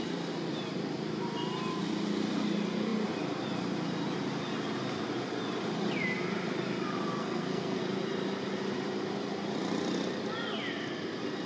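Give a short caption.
Steady low outdoor rumble, like distant engine or traffic noise, with a few faint high chirps that fall in pitch.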